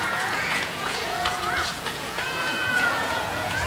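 Overlapping chatter of many voices, adults and children, in an audience; no single voice stands out.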